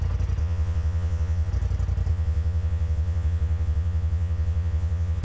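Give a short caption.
A 2020 Polaris RZR XP4 Turbo's turbocharged parallel-twin engine, on its stock exhaust, is cold-started.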